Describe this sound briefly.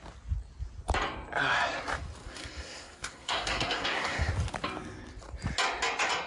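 Irregular knocks, rattles and footsteps on gravel as a galvanised steel field gate is handled and passed through.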